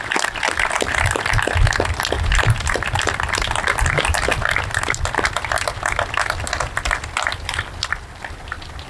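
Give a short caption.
Crowd applauding.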